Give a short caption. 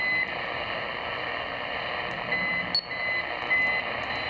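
Unidentified beeping signal on CB channel 39 (27.395 MHz) coming through a CB radio's speaker over band hiss.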